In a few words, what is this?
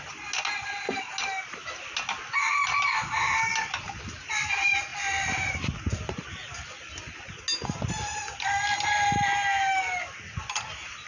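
chicken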